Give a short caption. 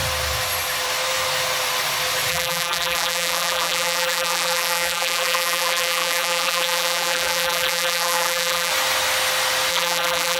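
Handheld angle grinder with an abrasive disc grinding the flat of a steel knife blade: a steady motor whine over a gritty hiss.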